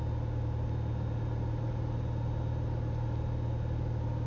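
Single-engine Cessna 182 (King Katmai conversion) engine and propeller droning steadily, heard inside the cabin in flight. It is a constant low hum with a few steady tones above it, at reduced power on a descending instrument approach.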